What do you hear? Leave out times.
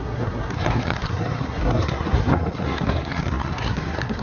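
Motorbike running along a road with wind buffeting the microphone: a steady low rumble under a rushing noise.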